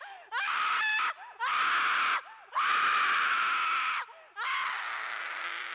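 A young man screaming in mock terror: four long, harsh screams with short breaths between them.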